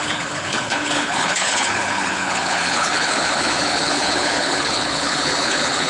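Truck and digger engines running under load as the digger's bucket pushes a loaded dump truck through mud. A high steady whine joins about halfway through.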